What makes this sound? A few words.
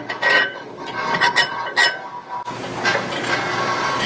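welding arc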